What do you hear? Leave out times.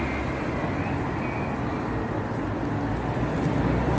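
Road traffic noise.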